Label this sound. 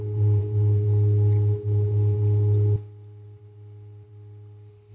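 hot air station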